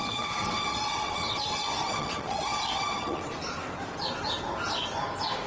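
Small birds chirping and twittering: many short, high calls, each sliding down in pitch, all through. A steady whistling tone runs underneath through about the first half.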